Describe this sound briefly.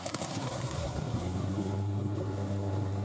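Demolition derby car's engine, exhaust stacks open through the hood, running hard under throttle as the car drives.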